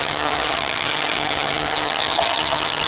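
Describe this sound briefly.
Bees buzzing faintly as they fly among Solomon's seal flowers, a low steady hum.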